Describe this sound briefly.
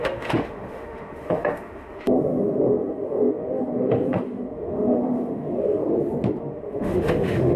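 Kitchen knife working on a wooden cutting board.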